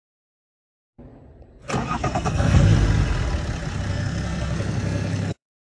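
BMW 330xd's M57 straight-six diesel starting: it catches about two seconds in, flares, then settles into a steady idle. The sound cuts off suddenly near the end.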